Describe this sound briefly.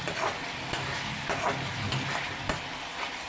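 Spiced curry gravy sizzling in a steel kadai on a gas flame, with a metal spatula stirring and scraping against the pan.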